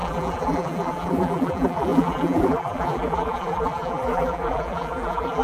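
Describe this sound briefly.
Wind rushing over the microphone and road rumble on a moving e-bike, with traffic noise.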